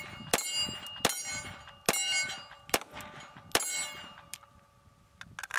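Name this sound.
gunshots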